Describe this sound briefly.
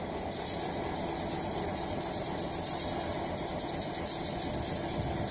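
Diesel locomotive's engine idling: a steady, even noise with a constant low hum.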